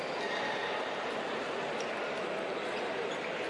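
Steady background din of a large table tennis hall: a murmur of many distant voices, with faint clicks of balls from play at other tables.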